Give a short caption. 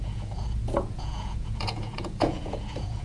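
Scattered clicks and taps of a screwdriver and small panhead screws with lock washers being handled and driven into an LED light's mounting in a urethane landing-light housing.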